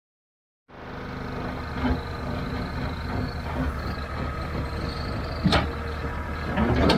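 Silence for about a second, then a loader's engine running steadily, with a few sharp knocks over it.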